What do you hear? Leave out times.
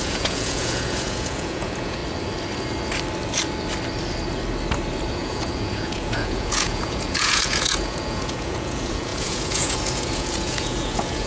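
Puppies eating from a bowl and a plastic sausage wrapper being peeled and crinkled.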